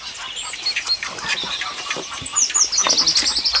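A small bird singing in the background: scattered high chirps, then a rapid trill of short falling notes, about eight a second, in the second half. Faint clicks and rustling sit underneath.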